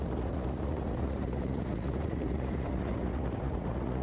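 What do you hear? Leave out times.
Steady wind rush on the microphone, with the running noise of a KTM motorcycle cruising at road speed.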